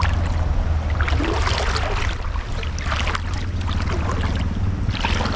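Wind rumbling steadily on the microphone over shallow river water lapping and splashing, with a few louder splashy bursts every second or two.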